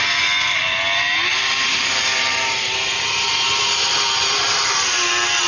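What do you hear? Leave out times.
Model train running around its track: the locomotive's small electric motor gives a steady whine with many overtones that wavers slightly in pitch, over a hissing rattle of wheels on the rails.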